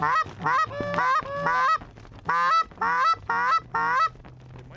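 Short-reed goose call blown in quick runs of honks and clucks, calling to approaching Canada geese, with a short break about two seconds in.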